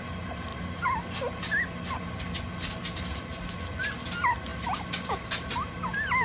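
Newborn puppies squeaking and whimpering faintly: short high-pitched squeaks that rise and fall, several a second from about half a second in, with soft clicks among them.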